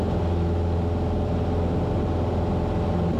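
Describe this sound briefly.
Cessna 150's four-cylinder Continental O-200 engine and propeller droning steadily in flight, heard from inside the cockpit.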